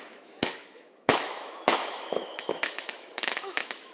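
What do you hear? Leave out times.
Consumer aerial fireworks going off overhead: a series of sharp bangs and crackles.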